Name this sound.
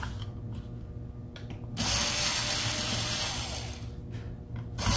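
electric screwdriver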